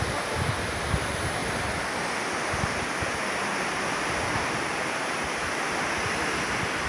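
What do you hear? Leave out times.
Steady outdoor rushing noise, with wind buffeting the microphone now and then.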